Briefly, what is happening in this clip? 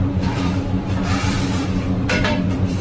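Kitchen clatter at a flat steel griddle: china plates knocking as they are stacked and a metal spatula scraping and tapping on the griddle.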